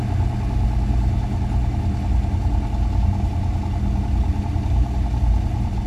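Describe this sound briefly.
Cessna 172's single piston engine and propeller running steadily at low taxi power, heard from inside the cabin.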